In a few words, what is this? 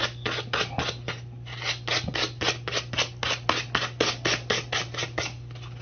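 sandpaper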